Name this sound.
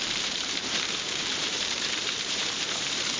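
tractor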